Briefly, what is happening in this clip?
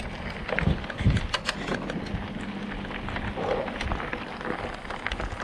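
Mountain bike rolling downhill on a dirt and gravel track: the tyres crunch and crackle over loose stones.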